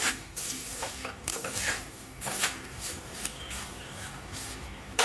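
A spatula stirring semolina with vegetables and nuts in a kadai, scraping and knocking against the pan in irregular strokes. The loudest knock comes about four and a half seconds in.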